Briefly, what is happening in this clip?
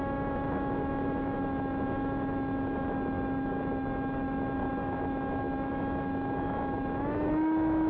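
Electric motor and propeller of an FPV flying wing, heard from on board as a steady high whine. Its pitch steps with the throttle.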